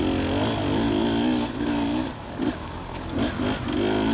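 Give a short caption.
Dirt bike engine ridden hard off-road, its pitch rising and falling constantly with throttle and gear changes, with a few short knocks among it.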